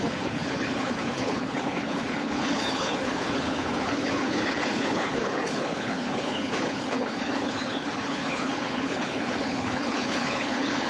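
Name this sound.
freight train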